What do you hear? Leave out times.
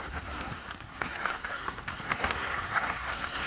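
Canyon Strive mountain bike riding down a rough, stony trail.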